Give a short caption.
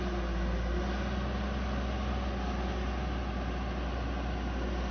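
A JCB JS 205 tracked excavator's diesel engine running steadily under hydraulic load. The boom is pressing down to hold one side of its tracks raised off the ground.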